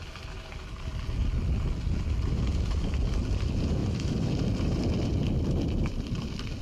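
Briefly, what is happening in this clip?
Wind buffeting the microphone on a moving bicycle, with crackling tyre and track noise underneath.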